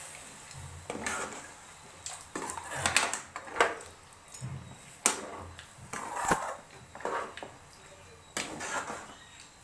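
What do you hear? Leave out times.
Steel ladle scraping and clinking against a steel kadai while stirring a thick masala, in irregular strokes.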